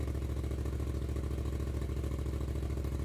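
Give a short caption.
Yamaha FZ-07's 689 cc parallel-twin idling steadily through a Black Widow full exhaust system on its first start after the install. The exhaust is leaking at both of its clamped joints.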